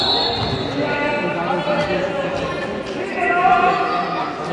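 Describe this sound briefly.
Handball bouncing on a sports hall floor during play, amid overlapping shouts and calls from players and spectators.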